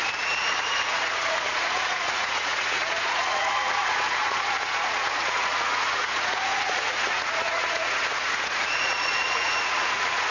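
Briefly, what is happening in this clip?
Audience applauding steadily, with short high cries and whistles rising above the clapping now and then.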